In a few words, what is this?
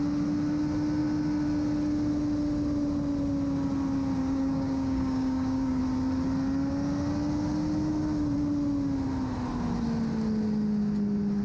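motorcycle engine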